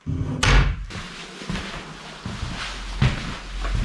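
A wooden wardrobe door banging shut about half a second in, followed by shuffling footsteps and a smaller knock near the end.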